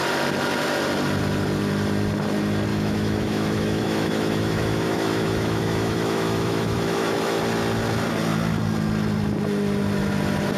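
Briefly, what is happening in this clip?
KTM RC 390's single-cylinder engine running under way, its pitch drifting gently with the throttle.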